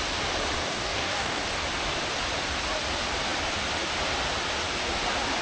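Jeongbang Waterfall's falling water rushing steadily and evenly.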